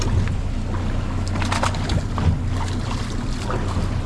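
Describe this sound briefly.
Boat engine running steadily with a low hum, with wind and water noise and scattered light clicks and knocks of fishing gear on the deck.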